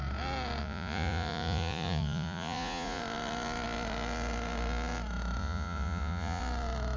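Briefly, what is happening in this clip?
Small O.S. nitro RC engine running in a buggy driven in slow circuits, its pitch rising and falling a little with the throttle. The engine is being broken in, run rich with a stream of smoke.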